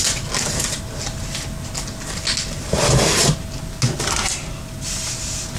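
Comic books being handled and stacked on a desk as one pile is swapped for another: light paper rustling and a few sharp taps, with a longer rustle about three seconds in.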